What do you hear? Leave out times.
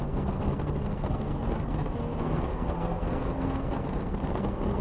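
A car's engine heard from inside the cabin during a hard track lap, over heavy wind and road rumble.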